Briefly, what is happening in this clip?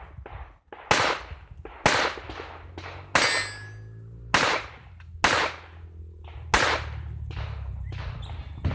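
Gunshots from a competitor shooting a practical-shooting stage.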